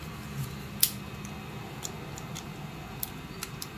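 Light handling clicks and taps as hands move a small 3D-printed plastic RC car chassis and fit its battery connector, about half a dozen scattered clicks, the sharpest about a second in, over a steady low hum.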